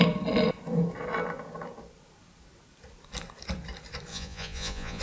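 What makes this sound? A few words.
tool handling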